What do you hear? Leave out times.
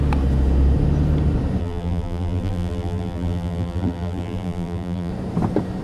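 Car engine and road noise heard from inside the cabin while driving up a steep city street.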